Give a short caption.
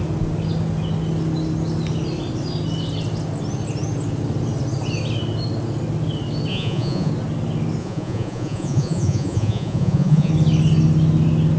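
Nature ambience: a steady low insect buzz.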